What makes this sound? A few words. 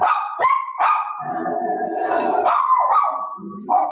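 dog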